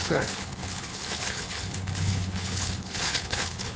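Clear plastic bag packaging crinkling irregularly as it is handled.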